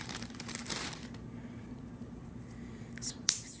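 A small clear plastic zip bag crinkling as it is handled and opened, busiest in the first second or so, with a couple of small clicks near the end. A faint steady hum underneath.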